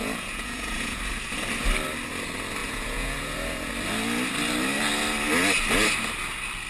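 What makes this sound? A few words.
dirt bike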